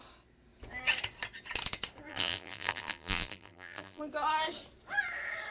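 A couple of seconds of dense crackling and clattering, then short cries in a person's voice.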